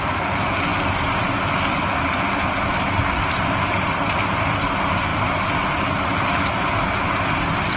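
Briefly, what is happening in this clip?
A steady, even drone, with a few sharp clicks of metal tongs knocking against the frying pan as the pasta is tossed.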